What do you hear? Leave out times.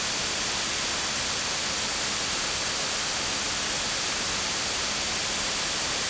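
A pure 11,812 Hz sine-wave test tone: one steady, very high-pitched tone at constant level, used as a speaker test and speaker-cleaning tone.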